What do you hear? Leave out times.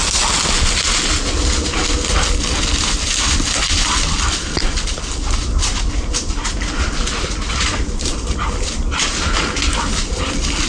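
Footsteps rustling and crackling through dry bracken and woodland undergrowth, with scattered snaps of stems.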